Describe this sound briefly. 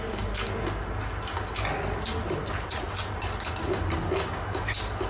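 Close-up eating sounds: biting and chewing boneless chicken feet and green chili pepper, with many irregular sharp clicks of wooden chopsticks against a ceramic bowl.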